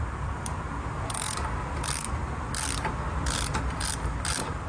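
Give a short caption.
Hand ratchet turning a socket on an axle nut, its pawl clicking in short bursts.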